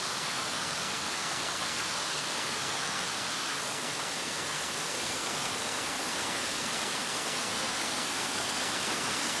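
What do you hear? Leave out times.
Small waterfall falling down a rock face into a rocky stream.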